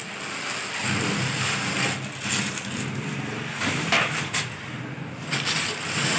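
Cardboard box and plastic-wrapped speakers being handled, rustling, with a sharp knock about three and a half seconds in. A steady low hum sets in about half a second in and runs beneath the handling.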